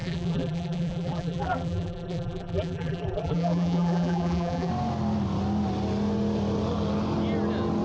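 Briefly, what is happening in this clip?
Engine of a lifted mud-bogging pickup on oversized tires, revving up and down as it churns through deep mud and water.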